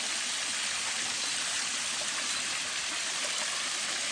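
Shallow, clear stream running over a pebble bed: a steady rush of flowing water.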